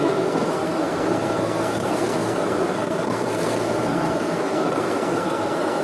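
Steady engine and tyre noise of a car in motion, heard from inside the cabin.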